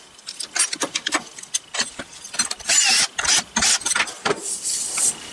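Cordless drill boring through an aluminium plate in several short bursts, after a few clicks and knocks of the metal and tools being handled.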